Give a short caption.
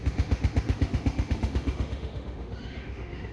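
Many birds squawking and calling over and over, short harsh calls following one another.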